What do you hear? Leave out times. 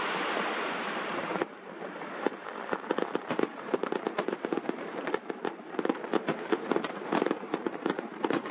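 Aerial fireworks display, with shells bursting in quick succession.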